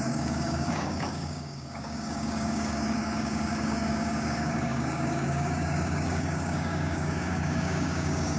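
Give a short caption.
Heavy diesel engines of a Caterpillar excavator and a crawler dozer stuck in deep mud running steadily.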